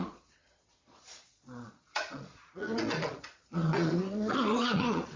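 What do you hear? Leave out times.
Two beagle puppies growling at each other as they wrestle, in several short bursts with brief pauses.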